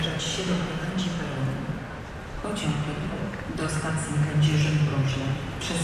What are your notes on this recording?
Wrocław, Breslau, strolling around in Wrocław Główny main station, (Sony PCM D50, DPA4060)